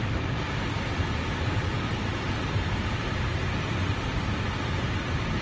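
Steady cockpit noise of an Airbus A319 airliner on approach: an even low rumble with a rush of airflow.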